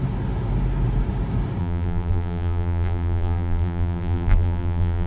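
Steady road and engine noise inside a moving car's cabin: a low rumble.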